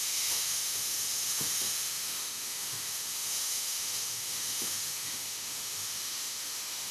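Black chickpeas frying in oil and spice masala in a pan on a gas burner, with a steady sizzle while a spatula stirs them, with a few faint scrapes.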